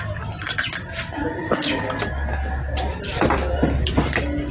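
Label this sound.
crab shells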